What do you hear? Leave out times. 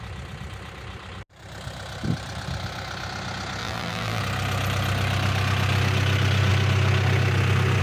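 Farm tractor engine running steadily, heard from the driver's seat.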